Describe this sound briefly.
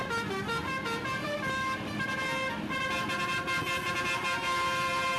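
A bus's multi-tone "basuri" telolet air horn playing a tune of stepping notes, often several tones sounding together, over engine and traffic noise.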